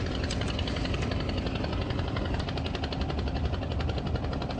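An engine running steadily with a fast, even chugging beat.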